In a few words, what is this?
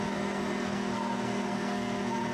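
motor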